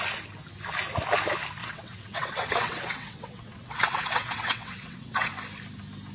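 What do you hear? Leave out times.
Splashing of legs wading through shallow, muddy pond water.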